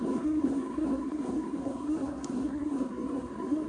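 Table-top wet grinder running steadily, its stone rollers turning in the steel drum and grinding soaked raw rice, grated coconut and cooked rice into dosa batter. This is the final stage of grinding, with the batter already smooth.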